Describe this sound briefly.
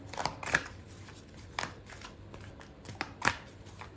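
A deck of oracle cards being shuffled by hand: irregular crisp snaps and slaps of cards against each other, some louder than others, over a faint low hum.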